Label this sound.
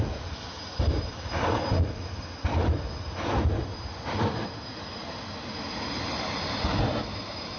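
jet engine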